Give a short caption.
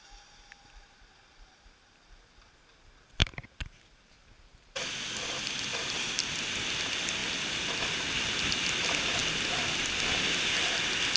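Tyres hissing on a wet road and wind rushing over the microphone as a small electric motorcycle rides in the rain.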